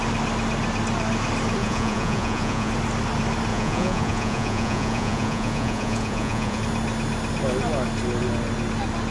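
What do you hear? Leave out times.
A bus engine runs with a steady low hum amid city traffic noise, heard from the open top deck of the bus.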